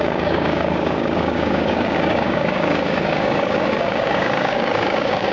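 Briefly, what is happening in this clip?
Helicopter coming in to land.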